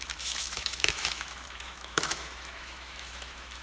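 Plastic clicks and knocks as the food tray of a self-heating hot pot is set into its outer container and the lid pressed on, with two sharper snaps about one and two seconds in. A fine crackling fizz from the self-heating pack reacting in the water runs underneath, mostly in the first second.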